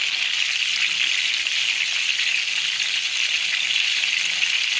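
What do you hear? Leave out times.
Whole quail deep-frying in hot oil: a steady sizzle.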